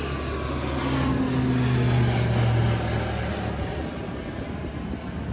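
Twin-turboprop airliner climbing out after take-off and passing overhead: a steady engine and propeller drone that is loudest about one and a half to two and a half seconds in, then fades, with a high whine sliding slowly down in pitch as it goes by.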